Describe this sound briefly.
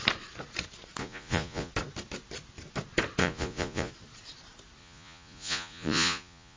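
A folded sheet of paper being tapped and shaken to pour protein powder into a glass of water.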